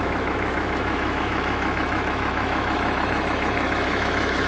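Motorhome driving: a steady, low engine drone with road noise.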